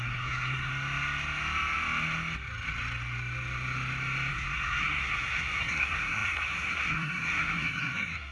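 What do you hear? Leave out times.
Ducati 900 SS's air-cooled L-twin engine pulling under way, heard from a camera on the bike.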